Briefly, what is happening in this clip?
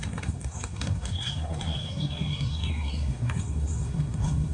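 Small wood fire crackling in a folding steel twig stove, with scattered light crackles over a steady low rumble. Birds chirp in the background in repeated short bursts of quick falling notes.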